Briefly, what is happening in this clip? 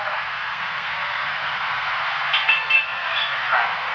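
Steady noise of dense rush-hour city traffic, mostly motorcycles with cars and buses.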